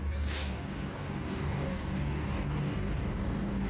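Steady low rumble of background noise, with a brief hiss about half a second in.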